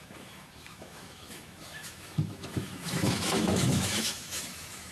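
Wooden knocking and rattling from parts of a wooden toy barn being handled, starting about two seconds in and lasting about two seconds.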